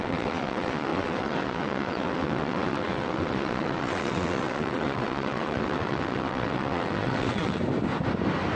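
Steady wind noise buffeting the microphone, with a faint steady hum underneath.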